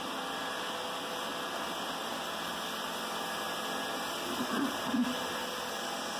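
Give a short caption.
Roomba robot vacuum running: a steady whirring hum with hiss.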